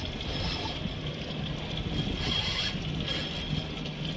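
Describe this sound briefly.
Boat's outboard motor idling with a steady low hum and wind on the microphone, broken by several short whirring bursts from the spinning reel as a hooked mahi-mahi is played.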